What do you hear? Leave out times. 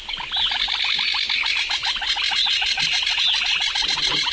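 Steady dense chorus of birds and frogs calling from the reed bed, a continuous overlapping mass of fast chattering, trilling calls.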